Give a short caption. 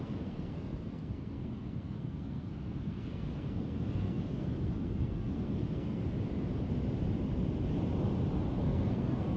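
Ocean surf breaking and washing up a sandy beach.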